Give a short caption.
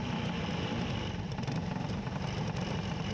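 Micro sprint race car engines idling steadily in a lineup on a dirt track, a constant loud rumble with a thin steady whine.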